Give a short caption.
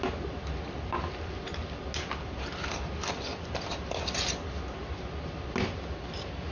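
Small round metal tins and their screw-on lids being handled and twisted shut: irregular light metallic clicks and scrapes.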